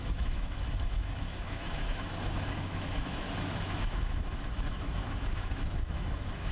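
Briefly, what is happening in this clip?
Kubota DC-70 rice combine harvester's diesel engine running steadily as the machine cuts rice.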